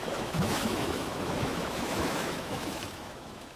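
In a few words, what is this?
ocean waves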